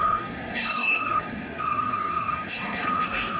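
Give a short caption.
Caterpillar 319D LN excavator's diesel engine running steadily.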